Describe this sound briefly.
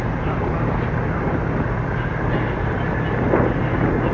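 Steady low engine hum of ships moving close by in the harbour, over a constant outdoor rumble and hiss.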